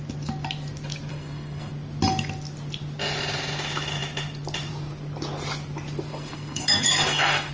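Metal fork clinking against a ceramic bowl of spaghetti in tomato sauce: a single sharp tap a little under two and a half seconds in, then a louder cluster of clinks near the end as the fork is set down in the bowl.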